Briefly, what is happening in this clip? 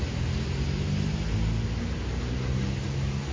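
Freight train cars rolling steadily across a railway bridge with a continuous low rumble, and cars driving past on wet pavement.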